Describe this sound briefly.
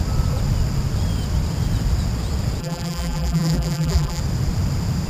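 Steady high insect trill, typical of crickets, with a few short bird chirps, over a louder low steady rumble.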